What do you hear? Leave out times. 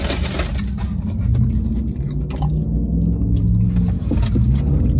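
Rustling and crinkling of fast-food paper wrappers and eating noises inside a car, in long crackly stretches over a low steady hum.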